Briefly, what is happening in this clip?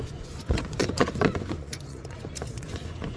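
A run of irregular sharp clicks and rattles from hands working the outboard's fuel hose connector and primer bulb at a plastic portable fuel tank, with a steady low hum under it.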